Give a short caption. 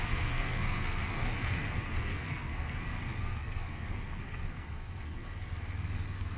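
Motorcycle engine running at road speed under heavy wind rush over the microphone.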